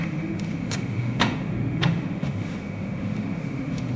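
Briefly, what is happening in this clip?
Pomegranate being broken apart by hand, its peel and pith tearing and the arils dropping onto a plate in scattered small clicks and crackles.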